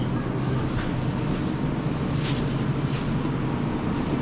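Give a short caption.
Steady low hum of supermarket refrigerated display cases and ventilation.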